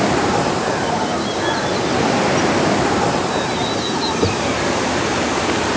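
Outdoor lakeside ambience: a steady hiss-like background noise with a few faint bird chirps and a small click about four and a half seconds in.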